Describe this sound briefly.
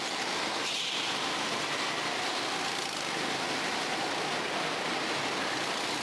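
Several go-kart engines running flat out around an indoor track, a continuous drone echoing in the hall, with short high squeals several times.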